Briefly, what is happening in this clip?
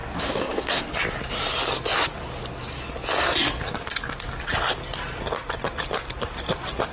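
Close-miked eating sounds: biting into and chewing boiled chicken, with irregular wet clicks and smacks in bursts, and plastic-gloved hands pulling the meat apart.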